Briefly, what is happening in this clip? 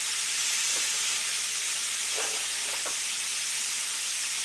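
Chicken wings deep-frying in oil in a cast-iron Dutch oven: a steady, hissing sizzle of bubbling oil.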